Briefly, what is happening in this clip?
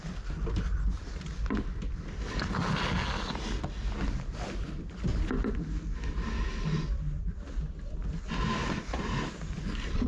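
Stray cats moving about close up on wooden boards: scattered paw steps, scrapes, knocks and rustles.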